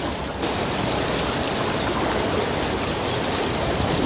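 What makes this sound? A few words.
bow wave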